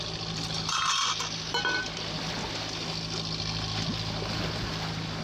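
Boat engine humming steadily. About a second in comes a short hiss, followed by a sharp metallic clink.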